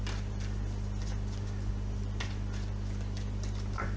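Oracle cards being shuffled by hand: soft flicks and slides of the cards, with a sharper tap near the end, over a steady low hum.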